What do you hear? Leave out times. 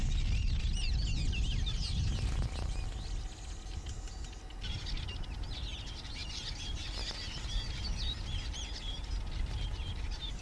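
Many small birds chirping and calling, over a steady low wind rumble on the microphone. A few sharp clicks come through.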